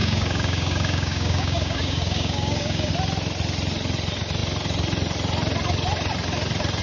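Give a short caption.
A small boat's motor running steadily under way, with water rushing past the hull.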